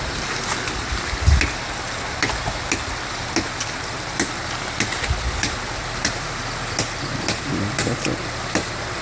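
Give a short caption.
A blade chopping through brush and branches.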